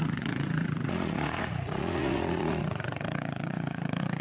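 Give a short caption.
Race ATV engines revving up and down as the quads climb a rough, rooty trail, with scattered knocks and clatter from the machines.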